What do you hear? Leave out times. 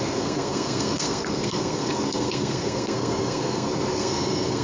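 Newborn baby sucking on his fingers, with a few soft smacking clicks over a steady room hum.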